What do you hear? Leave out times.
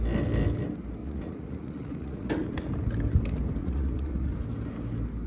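CTEC fixed-grip chairlift running: creaking and clicking from the chair and lift mechanism over a steady low hum.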